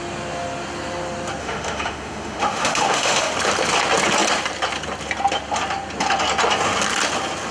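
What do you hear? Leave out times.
Excavator with a demolition grab working through brick rubble.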